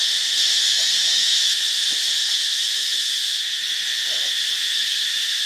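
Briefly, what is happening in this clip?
Steady insect chorus, a continuous high-pitched drone that does not let up.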